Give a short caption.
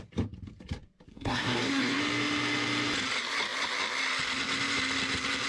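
Magic Bullet personal blender puréeing corn, garlic, herbs, lemon and olive oil into a sauce. A few clicks and knocks as the cup is seated on the base.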